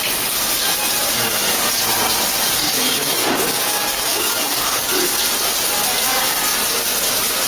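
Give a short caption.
Steady splashing hiss of water drops from a pattern-drawing water-curtain fountain falling onto a bed of pebbles.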